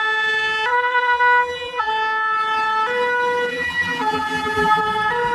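Fire engine's two-tone siren, alternating steadily between a lower and a higher note about once a second.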